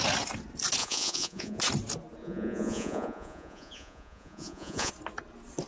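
Rustling, scraping and knocking of a car's felt-covered cargo floor board and boot carpet being lifted and moved by hand: a run of loud scrapes and knocks in the first two seconds, then a few sharp clicks near the end.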